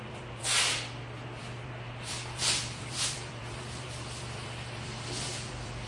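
Clear plastic masking film rustling in several short bursts as it is spread and pressed over a car's front end, over a steady low hum.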